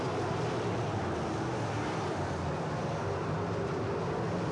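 A pack of crate-engine late model dirt-track race cars running laps, with a steady, unbroken engine drone.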